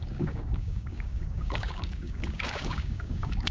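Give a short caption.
Wind rumbling steadily on the microphone aboard a kayak on the sea.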